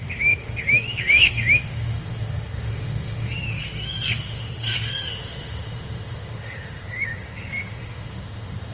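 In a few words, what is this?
bird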